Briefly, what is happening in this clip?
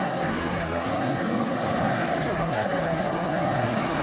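Crop-dusting helicopter with spray booms running at close range.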